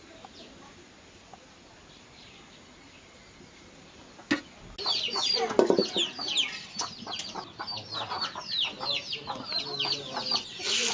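Chickens clucking with many quick high chirps for several seconds after a quiet start. Near the end, sliced onions dropped into hot oil in a wok set up a steady sizzle.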